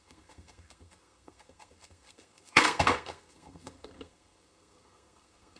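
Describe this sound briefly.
Stamparatus clear plastic hinged plate and stamping gear being handled: scattered light clicks and taps of plastic.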